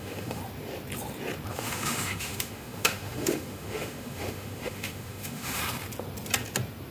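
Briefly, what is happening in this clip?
Close-miked bites into soft freezer frost.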